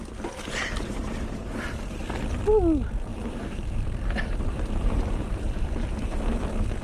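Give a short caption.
Mountain bike riding along a dry, stony dirt trail: steady wind rumble on the camera's microphone and tyre noise over dirt and stones, with small rattles and clicks from the bike.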